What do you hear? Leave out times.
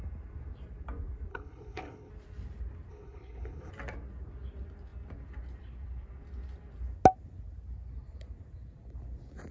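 Pliers working the spoke nipples of a bicycle wheel: scattered small metallic clicks and ticks.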